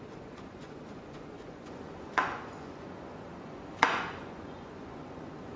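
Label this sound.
knock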